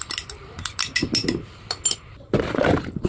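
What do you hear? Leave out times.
Kitchen handling sounds: scattered clinks and light knocks of a spoon and bowls, with a few louder clattering thumps as cut potatoes, onion and green pepper are tipped from one bowl onto a raw chicken in another.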